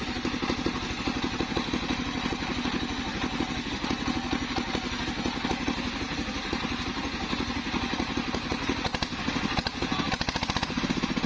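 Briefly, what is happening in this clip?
Single-cylinder diesel engine driving a portable circular-saw mill, freshly started and running steadily.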